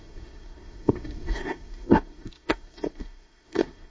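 Hands handling a shrink-wrapped trading-card box: faint scattered taps and plastic crinkles, with one sharper tap about two seconds in.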